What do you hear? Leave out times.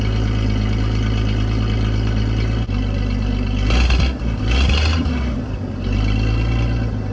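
1974 Ford F-250's 4.9-litre straight-six running with its exhaust blipped up and down again and again, heard close at the tailpipe.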